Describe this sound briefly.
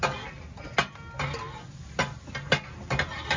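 Metal spatula clacking and scraping against a large flat tawa griddle as the cook chops and turns fish for katakat.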